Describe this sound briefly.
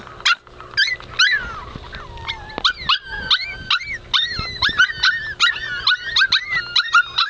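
Two-month-old Tibetan Spaniel puppies whining and yelping: high cries that rise and fall in pitch.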